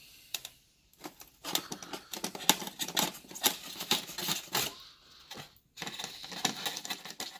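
Utility knife blade scoring a styrofoam cooler lid: a dense run of small crackling clicks and scratches as the blade is drawn through the foam. It starts about one and a half seconds in and breaks off briefly about five seconds in.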